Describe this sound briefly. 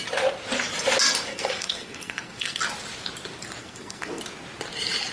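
Two people eating chicken feet and fries close to the microphone: biting and chewing with many short, sharp clicks.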